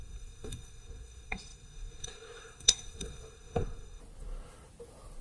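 A few light clicks and knocks, about one a second, from handling a plastic paint bottle with a flip cap and a paintbrush.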